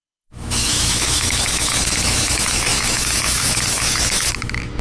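Aerosol spray paint can hissing in a steady spray, with faint crackling ticks. It starts about half a second in and thins out near the end.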